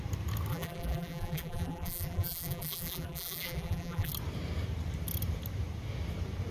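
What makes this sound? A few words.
splash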